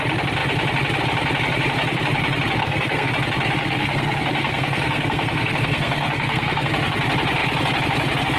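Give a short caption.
Diesel engine of a homemade ledok dump truck running steadily while the truck drives.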